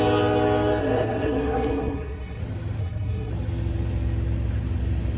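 Union Pacific freight train of covered hopper cars rolling past, a steady low rumble of wheels on rail. A locomotive horn sounds one long chord blast that starts right away and dies out about two seconds in.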